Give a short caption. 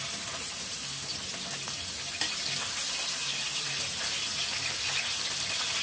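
Raw lamb pieces sizzling as they fry in hot oil in a steel wok.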